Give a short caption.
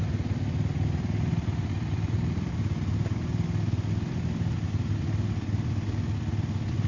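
Steady low drone of an idling engine.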